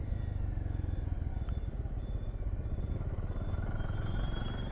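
Bajaj Avenger 160's single-cylinder engine running as the motorcycle rides along, with wind and road noise. There is a short horn beep right at the start.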